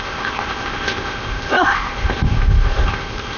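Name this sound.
rain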